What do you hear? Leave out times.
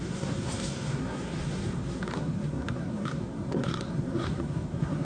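Scattered small clicks and a brief rustle from someone working at a computer desk, over a steady low room hum.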